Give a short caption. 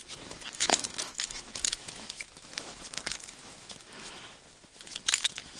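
Irregular crunches, clicks and rustles of hands, line and ice-fishing gear being handled as a just-hooked fish is brought up onto the ice.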